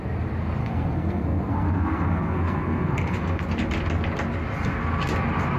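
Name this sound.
clicks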